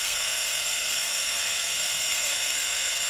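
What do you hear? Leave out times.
Cordless drill spinning an injector-seat milling cutter in a diesel cylinder head's aluminium injector bore.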